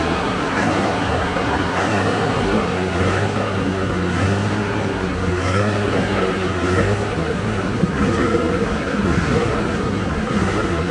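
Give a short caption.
Old bus on the move, its engine running steadily with a low hum that swells and fades in a regular pattern.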